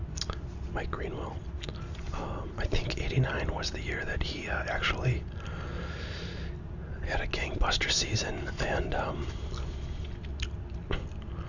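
Gum chewing close to the microphone, with soft whispering in two short stretches and the light rustle and click of cardboard trading cards being shuffled.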